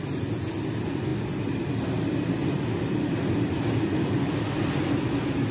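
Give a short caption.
Freight train of hopper wagons rolling past, with a steady rumble of wheels on the rails and thin, very high wheel squeals that come and go.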